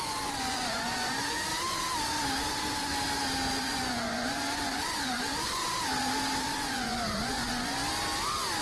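FPV drone's motors and propellers buzzing loudly and continuously, the pitch wavering up and down as the throttle changes through banking turns, over a steady hiss of rushing air.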